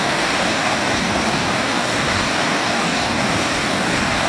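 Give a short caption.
Shallow rocky creek rushing and burbling over stones and small riffles: a steady, even water noise.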